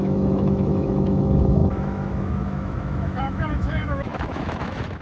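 Motorboat engine running steadily at speed, with rushing wind and water noise. Brief high voices come in about three seconds in, and the sound drops away suddenly at the end.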